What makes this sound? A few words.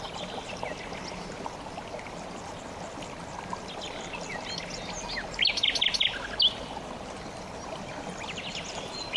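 bird song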